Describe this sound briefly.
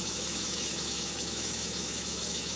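Catfish fillet searing in oil in a cast-iron skillet, sizzling steadily.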